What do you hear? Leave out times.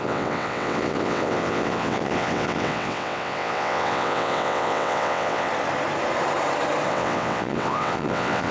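Fire trucks driving past at low speed, their diesel engines and tyres running steadily.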